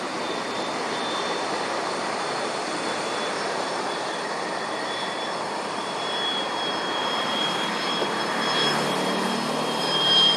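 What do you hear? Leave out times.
Fighter jet's engine.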